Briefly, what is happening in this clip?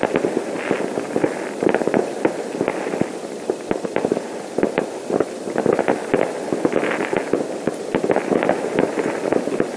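Many fireworks and firecrackers going off at once.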